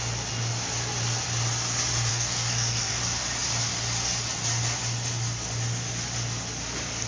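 Steady low hum with a hiss over it: indoor store background noise picked up by a phone microphone, with a small click near the end.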